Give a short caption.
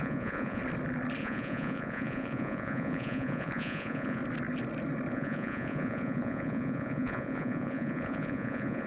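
A small motor drones at a steady pitch.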